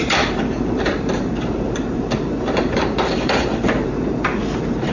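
Threaded PVC pipe fittings being twisted together by hand, giving a scatter of light plastic clicks and scrapes, unglued and without Teflon tape on the threads.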